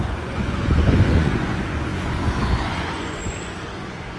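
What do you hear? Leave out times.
Busy city street traffic: engines and tyres of passing vehicles, swelling as they go by, with horns tooting several times.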